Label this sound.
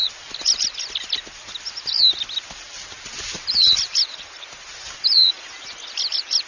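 bird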